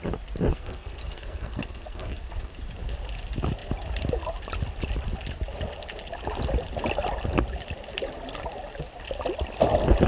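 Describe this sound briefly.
Sea water moving around a submerged camera, heard muffled through the GoPro's waterproof housing.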